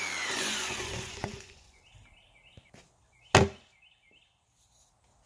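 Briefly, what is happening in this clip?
DeWalt random orbit sander running on a rough-sawn cherry slab.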